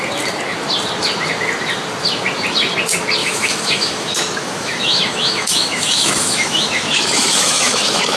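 Glass water bong bubbling during a long hit near the end, after a few sharp lighter clicks, with small birds chirping over and over in the background.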